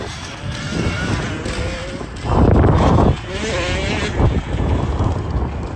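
Electric motor of a 2018 Alta Redshift MXR electric dirt bike whining under way, its pitch rising and falling with speed, over wind noise on the microphone. There is a loud rush of noise about two and a half seconds in.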